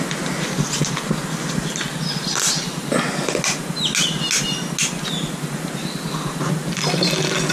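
Plastic jugs and a screw cap being handled on a table: a run of sharp clicks and knocks in the middle, then liquid starting to pour from a plastic jug into a funnel near the end.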